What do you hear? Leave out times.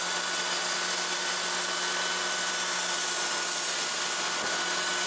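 Wood-Mizer LT35 portable band sawmill sawing a white oak log: the engine runs at a steady hum under load while the band blade cuts.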